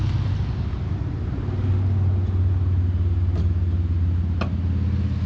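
A steady low engine hum, like a motor idling, with a few light metal clicks partway through as the aluminium sluice box is handled.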